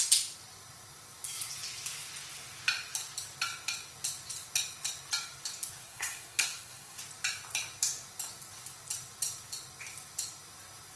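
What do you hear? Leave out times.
Wooden chopsticks beating eggs in a ceramic bowl: a quick, uneven run of clicks as the sticks strike the side of the bowl.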